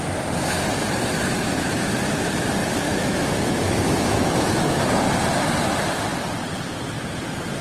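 Surf washing up a sandy beach, a steady rush that swells and eases, with some wind on the microphone.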